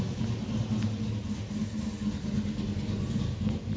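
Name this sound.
V8 engine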